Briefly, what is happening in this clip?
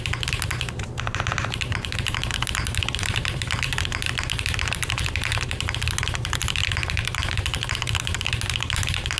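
Continuous typing on a Bear65 v2 Alice-layout mechanical keyboard with Red Jacket switches on an aluminum plate and no mods.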